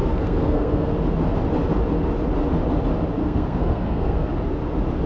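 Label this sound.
subway train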